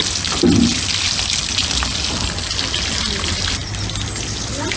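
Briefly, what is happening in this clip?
Water sprinkling from a metal watering can's rose onto soil, a soft, even patter and hiss.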